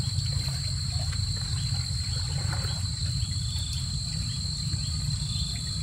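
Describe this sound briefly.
Insects calling in a steady high-pitched drone over a low rumble.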